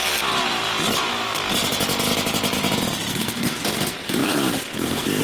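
Yamaha YZ250 two-stroke dirt bike engine revving: a sharp rev at the start, a short blip about half a second in, and a bigger rev that rises and falls about four seconds in.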